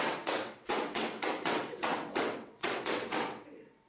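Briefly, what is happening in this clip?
Junk-band percussion.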